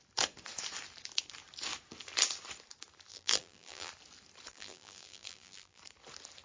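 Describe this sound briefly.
Hands squeezing and pressing glossy slime, making sticky, crackling pops and clicks. They come in irregular flurries.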